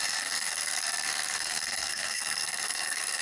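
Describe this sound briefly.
Small hot-air Stirling engine with twin flywheels running very fast on the heat left in it after the burner is blown out: a steady, high-pitched mechanical whir, slowly dropping in pitch and level as the engine slows down.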